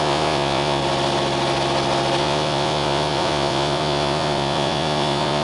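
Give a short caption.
An engine running at a constant speed: a steady hum of several unchanging tones over a noise background.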